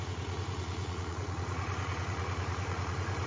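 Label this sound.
diesel generator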